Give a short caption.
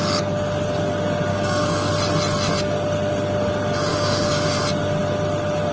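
Electric motor spinning a vertical lapidary disc with a steady hum.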